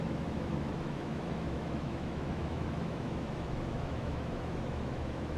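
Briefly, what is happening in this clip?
Water-damage drying equipment running: air movers and dehumidifiers giving a steady rushing fan noise with a low hum underneath.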